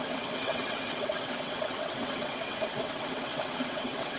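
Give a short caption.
Gold-processing plant machinery running steadily: an even hiss with a constant high whine and a steady hum underneath.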